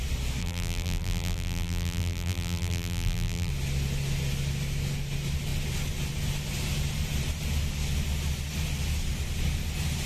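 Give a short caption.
Loud, constant hiss of an air leak from the compressed-air system of a moving Scania N230UB bus, over the steady drone of its engine.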